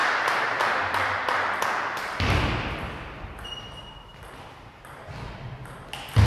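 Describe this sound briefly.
Table tennis rallies: a celluloid-type ball clicking off rubber bats and the table in quick back-and-forth exchanges, with pauses between points and voices talking in the hall.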